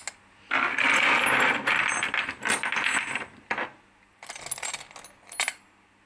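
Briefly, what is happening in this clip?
Brass BBQ gas fittings dropped into a stainless steel bowl, clattering and clinking metal on metal.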